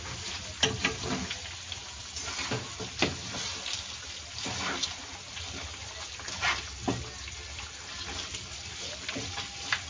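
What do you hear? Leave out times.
Wooden spatula stirring and scraping chicken in a thick sauce in a granite-coated pan, with irregular scrapes and knocks over a low sizzle from the simmering pan.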